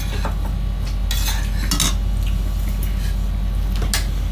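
Metal spoon clinking against ceramic bowls and plates while eating: a few sharp clinks, the loudest about two seconds in and another about four seconds in.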